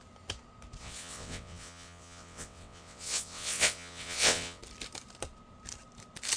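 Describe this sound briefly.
Foil O-Pee-Chee hockey card packs being crinkled and torn open.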